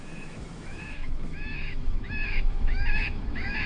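A string of short, harsh cawing calls, about two a second, faint at first and growing louder from about a second in.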